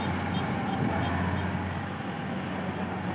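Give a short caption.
Kubota tracked combine harvester running steadily as it drives through the paddy cutting rice: a continuous diesel engine hum with the dense mechanical noise of the harvesting machinery.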